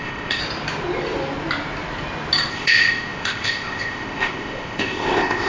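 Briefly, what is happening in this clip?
Metal ladle clinking against the side of a metal pot while stirring thickened soup: a few light clinks.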